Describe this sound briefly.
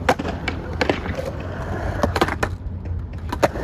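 Skateboard wheels rolling on concrete with a low, steady rumble, broken by about half a dozen sharp clacks of the board and trucks striking the concrete and a metal bumper rail during a trick attempt.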